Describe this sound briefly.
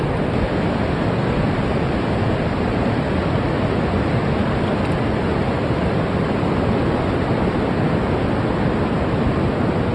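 River water rushing steadily over shallow rocky rapids.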